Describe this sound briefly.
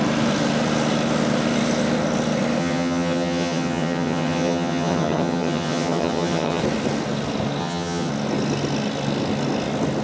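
Heavy diesel prime movers hauling an oversize mining dump-truck load, engines running under load with a steady low drone and tyre noise as they pass and draw away.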